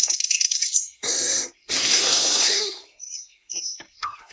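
Hand blender with a chopper attachment run in two short pulses, the second longer, chopping bell pepper, garlic and hot pepper, followed by a few brief high chirps.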